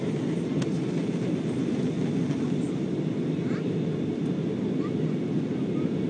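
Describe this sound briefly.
Airbus A320 cabin noise in flight: the steady, low rumble of engine and airflow noise heard inside the passenger cabin, even in level throughout.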